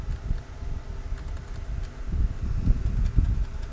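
A steady low rumble of background noise, uneven in level, with a faint hum and a few faint clicks of computer keys being pressed.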